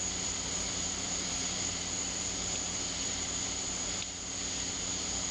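1984 Hotpoint Quietaire room air conditioner running, heard close to its outside end: a steady rush of the fan over a low electric hum, with a steady high whine above.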